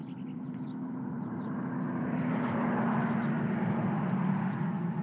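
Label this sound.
vehicle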